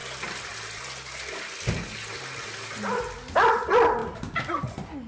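Water pouring from a bath mixer tap into the tub, with a thump about two seconds in. Then a dog barks several times in quick succession over the last two seconds, loud.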